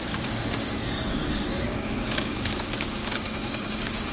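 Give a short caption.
Haas DS30SSY CNC lathe turning heat-treated 4340 steel bar stock under flood coolant: a steady machine and coolant-spray noise with fine ticking.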